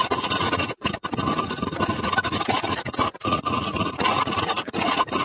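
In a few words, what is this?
metal file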